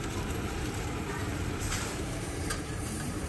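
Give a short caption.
Meat sizzling and spitting fat on the wire grate of a tabletop yakiniku grill, over a steady low rumble.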